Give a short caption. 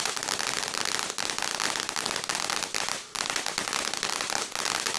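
Zip and Zing firework fountain burning, giving off a dense, rapid crackling and popping. It runs on with only brief dips.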